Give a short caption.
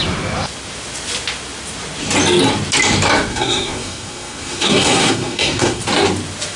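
Wooden louvred shutters being handled.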